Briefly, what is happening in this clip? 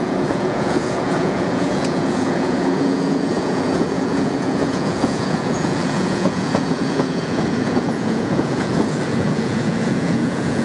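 ÖBB class 1116 Taurus electric locomotive's traction converter singing its stepped rising scale, slower than usual as it pulls away with a very long, heavy train.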